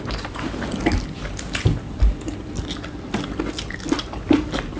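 A person chewing and biting crunchy food, with many small irregular crisp crunches.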